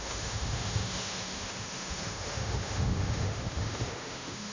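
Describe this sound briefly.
Wind rushing over the microphone.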